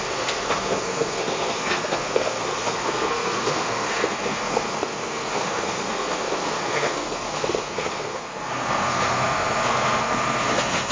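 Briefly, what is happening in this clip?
Zetor Proxima Power 120 tractor's diesel engine running as it tows a ZREMB ZDH 300 road grader, the grader's blade scraping through loose gravel with a steady crunching and rattling of stones.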